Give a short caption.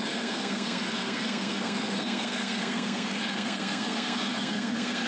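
Helicopter running steadily at a constant pitch: turbine whine over dense rotor and engine noise.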